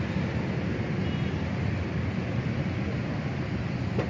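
Steady low roar of outdoor street noise with traffic, and a single light metallic clink near the end.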